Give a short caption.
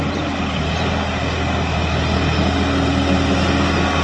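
Sonalika DI-50 RX tractor's diesel engine running steadily under load as it pulls a rotary tiller through flooded, muddy ground, with the tiller churning mud and water.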